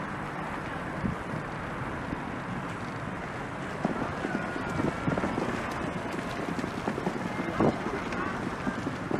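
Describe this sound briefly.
City street noise heard from a moving bicycle: a steady rush of wind on the action camera's microphone over passing traffic.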